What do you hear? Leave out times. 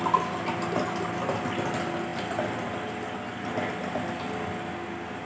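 Water poured from a plastic jug into a drinking glass, filling it. A steady low hum runs underneath.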